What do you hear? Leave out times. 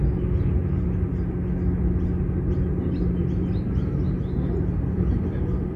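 Outdoor ambience: a steady low rumble with a constant hum under it, and faint short bird chirps scattered throughout.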